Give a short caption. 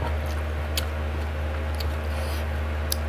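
Close-up mouth sounds of a person eating rice and pork curry by hand: irregular chewing, wet smacks and sharp clicks, over a steady low hum.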